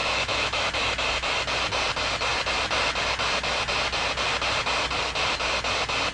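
Spirit box sweeping through radio stations: a steady hiss of radio static chopped by even breaks about five times a second.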